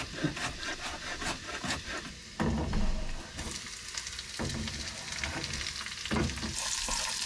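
Garlic sizzling in hot melted butter in a small saucepan, with a spoon stirring and scraping it out of the pan into a plastic bowl and a few knocks of the spoon against the pan. The sizzle grows stronger in the second half.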